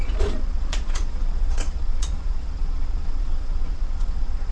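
City bus engine idling with the bus standing still, a steady low rumble, with a few sharp clicks from the cab.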